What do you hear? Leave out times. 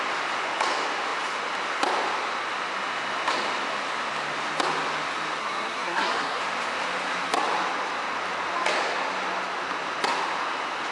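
Tennis balls struck by rackets in a baseline rally on an indoor clay court.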